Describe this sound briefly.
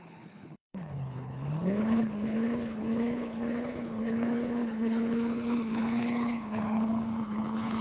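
Diesel pickup trucks doing burnouts: each engine is held at high revs while the rear tires spin, giving a steady high engine note.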